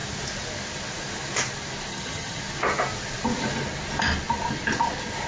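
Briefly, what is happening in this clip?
A utensil knocking and scraping against a pan as butter-sautéed vegetables are stirred and flipped: a few separate clinks.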